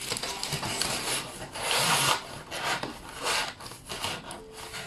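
Cardboard book mailers being handled and slid across a paper-covered table: a run of uneven rubbing and scraping swishes, loudest about one and a half seconds in.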